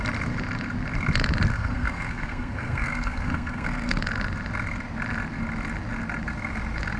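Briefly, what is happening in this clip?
Ride on a bicycle with the microphone on the bike.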